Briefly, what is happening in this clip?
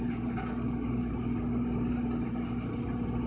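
Electric-motor-driven hammer-mill feed grinder running steadily while it crushes hand-fed dry straw and corn stalks: a loud, even hum with a strong low tone under a dense grinding noise.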